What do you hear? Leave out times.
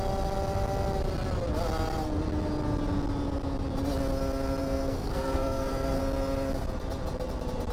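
Kawasaki Ninja 150 RR two-stroke single engine running under throttle on the road.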